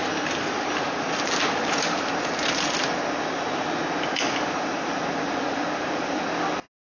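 A few light clicks and rattles of metal fittings being handled on a tray sealer's film-roll bar and latch, then one sharp click a little after the middle, over a steady hum. The sound cuts off suddenly near the end.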